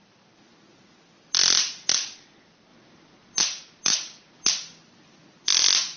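Handheld JSJ stun gun firing its electric arc in six loud crackling zaps. The first, about one and a half seconds in, and the last, near the end, each last about half a second; the four between are short.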